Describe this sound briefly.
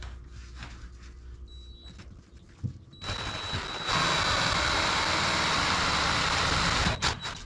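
Cordless drill boring through a Jeep Gladiator's fiberglass hardtop with a half-inch bit: a short blip of the motor.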